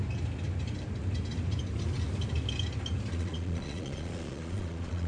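Steady low hum of a cruise ship's interior, with faint scattered clicks and clinks over it.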